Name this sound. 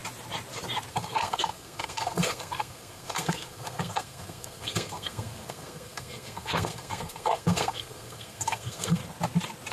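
clicks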